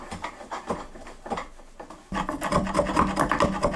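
Hand chisel paring the inside walls of a mortise in an oak mallet head: repeated short scraping strokes of steel on end and side grain, cleaning up the hole so both halves join. The strokes grow louder from about two seconds in.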